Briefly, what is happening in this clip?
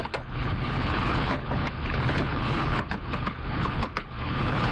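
Loud steady rumbling noise with scattered clicks and knocks.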